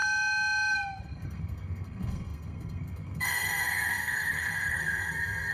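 DD13 diesel locomotive's horn sounding one long blast that stops about a second in, its pitch sagging as it dies, heard from the cab over the low rumble of the diesel engine. About three and a half seconds in, a loud hissing rush starts suddenly and carries on over the engine.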